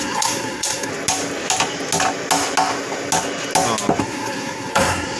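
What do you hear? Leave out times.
Two hammers, a hand hammer and a sledgehammer, taking turns striking red-hot bearing steel on an anvil while a machete blade is hand-forged. Each strike rings like metal.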